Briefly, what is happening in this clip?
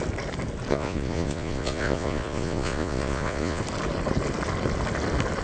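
Chicken, onions and broth sizzling and bubbling in a pot over a wood fire, stirred with a wooden spatula that scrapes and knocks against the pot now and then.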